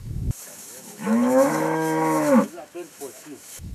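A cow mooing: one long low call of about a second and a half that rises in pitch at the start and falls away at the end.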